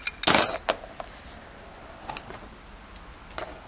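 A motorcycle shock body being shaken, rattling twice, then one loud metallic clink about half a second in as the valve emulator drops out onto the bench, followed by a few faint clicks.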